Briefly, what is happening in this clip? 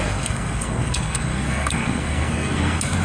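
Scattered small clicks and crunches of people eating fried dove by hand.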